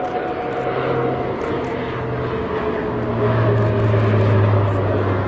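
Leonardo C-27J Spartan's two Rolls-Royce AE 2100 turboprops and six-blade propellers giving a steady propeller drone as the aircraft banks through a wingover with its gear down. The low hum grows stronger about three seconds in.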